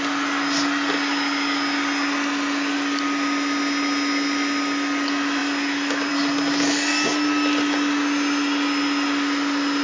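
A steady hum at one low pitch, running without a break, with a brief rustle about six and a half seconds in.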